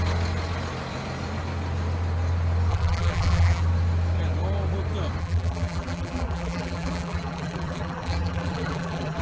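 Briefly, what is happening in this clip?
Cummins 12-valve 5.9 L inline-six diesel of a 1993 Dodge 350 idling through homemade straight exhaust stacks, a deep, even drone.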